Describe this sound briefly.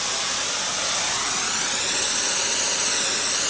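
Spray-welding torch flame hissing steadily while preheating a spindle turning in a lathe.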